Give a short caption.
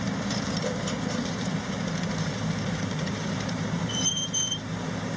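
ASV RC100 tracked skid steer's Perkins diesel engine running.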